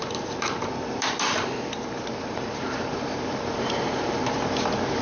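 A few light plastic clicks as the snap-on screen bezel of an HP ProBook 4440s laptop is pried loose from its tabs, the loudest about a second in, over faint steady room noise.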